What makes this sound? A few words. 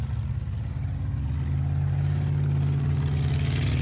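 car engine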